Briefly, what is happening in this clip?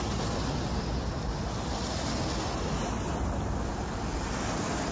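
Steady loud rushing noise that starts and stops abruptly.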